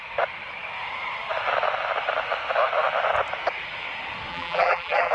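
Air-band radio transmissions heard through a scanner: short bursts of thin, narrow-band voice, unintelligible, over a steady hiss.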